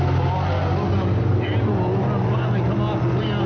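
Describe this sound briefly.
Dirt super late model race cars' V8 engines running at racing speed around the track, a loud, steady drone of the field.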